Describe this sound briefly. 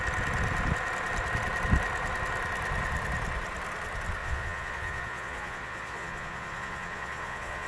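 Juki HZL-7800 computer sewing machine sewing a decorative stitch.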